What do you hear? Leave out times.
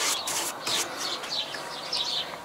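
Paintbrush strokes laying acrylic paint onto a plywood bee swarm trap: faint, irregular brushing and rubbing on wood, with birds chirping in the background.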